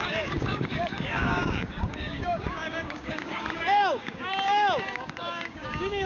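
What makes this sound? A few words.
children shouting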